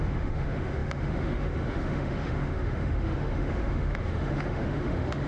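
Steady low running rumble of a moving vehicle, heard from inside it, with a few light clicks scattered through.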